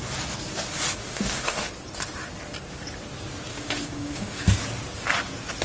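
Bengal cat pawing and scrabbling at toys inside a cardboard box: faint scattered rustles and scrapes of cardboard, with a soft thump about four and a half seconds in.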